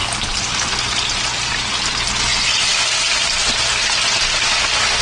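Small seasoned bluegill fillets frying in hot oil in a wok: a steady sizzle with fine crackling that swells about three seconds in.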